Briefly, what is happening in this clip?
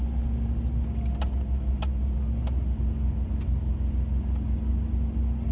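Chevrolet Blazer ZR2's engine running steadily at low speed while driving a snowy trail, with jangling and rattling.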